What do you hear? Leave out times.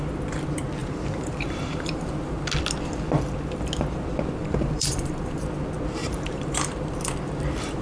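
Pistachio shells being cracked open by hand and the nuts chewed: scattered sharp cracks and clicks among quiet chewing, over a steady low hum.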